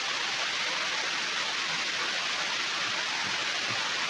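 Steady hiss of background noise.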